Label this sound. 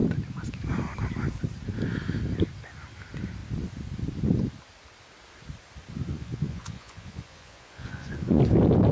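whispering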